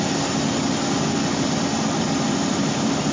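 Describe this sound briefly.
Wright Eclipse Urban Volvo single-decker bus running at speed, heard from inside the passenger saloon: a steady drone of engine and road noise.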